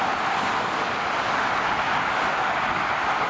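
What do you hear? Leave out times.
Motorway traffic passing: cars and lorries driving by in a continuous rush of tyre and engine noise that swells and eases as vehicles pass.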